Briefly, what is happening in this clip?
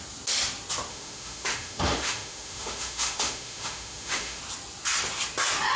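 Handling sounds of clay and boards: a string of light taps and knocks.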